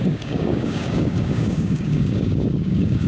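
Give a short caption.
1999 Ford F-250's 7.3-litre Power Stroke turbo-diesel V8 running.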